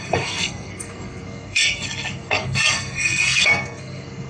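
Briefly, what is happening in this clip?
Flat metal spatula scraping roasted almond pieces off a metal tawa into ceramic mugs: a series of about eight separate scrapes and clinks of metal on the griddle and against the mug rims.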